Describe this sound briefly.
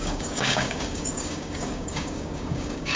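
Scattered clicks, taps and rustles of things handled at a dinner table, including a small plastic bottle being worked open.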